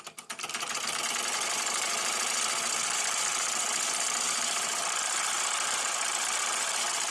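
Homemade two-solenoid model electric engine on 12 volts, flicked into motion: a few separate clacks that quicken within about a second into a fast, steady, noisy clatter as it runs.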